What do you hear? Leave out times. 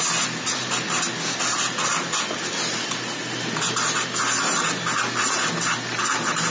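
Pen scratching across paper as words are written by hand.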